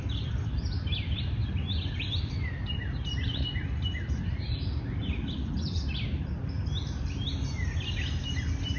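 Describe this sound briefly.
Outdoor ambience of small songbirds chirping and singing throughout, some phrases made of quickly repeated notes, over a steady low background rumble.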